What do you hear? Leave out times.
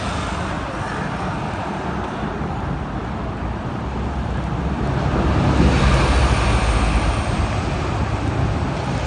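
Hong Kong double-decker tram running along its tracks, heard from the upper deck.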